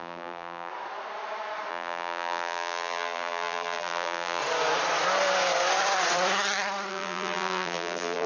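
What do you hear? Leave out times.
Turbocharged four-cylinder World Rally Cars at full speed on a gravel forest stage, engines revving up and down through the gears as one car approaches and passes.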